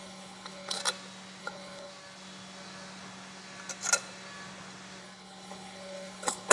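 A few sharp metallic clicks and clinks of tools and bolts being handled while the clutch cover bolts go in: one about a second in, one about four seconds in, and two close together near the end, the last the loudest. A steady low hum runs underneath.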